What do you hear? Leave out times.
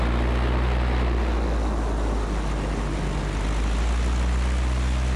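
Piper Pacer's piston engine and propeller running close by on the ground.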